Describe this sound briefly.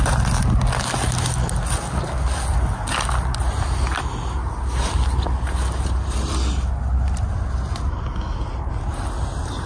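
Footsteps crunching through dry, cut plant stalks and stubble, with irregular crackles and snaps of breaking dry stems.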